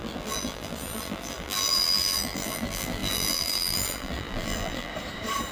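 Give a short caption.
A London Midland Class 350 electric multiple unit rolls over the tracks with a steady rumble.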